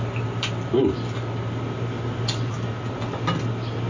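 Close-up eating sounds: a man chewing and smacking his lips, making about five short, sharp wet clicks, the loudest about a second in, over a steady low hum.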